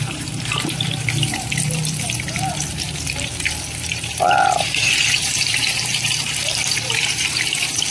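Hot oil sizzling and crackling steadily in a wok as battered bananas deep-fry, with one short louder sound about halfway through.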